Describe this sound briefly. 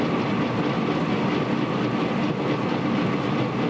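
Ferrara MX LP220 abrasive potato washer-peeler running steadily, a dense rattling of potatoes tumbling and knocking over its spinning abrasive rollers under water spray, with a steady machine tone underneath.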